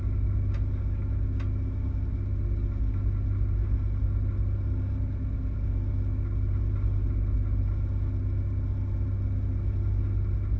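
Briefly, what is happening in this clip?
A sailing yacht's inboard engine running at a steady speed, heard as an even low drone through the hull.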